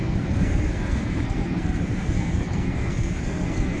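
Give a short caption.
Steady cabin noise of an airliner on descent before landing: a constant low rumble of engines and airflow heard from a window seat, with a faint steady whine above it.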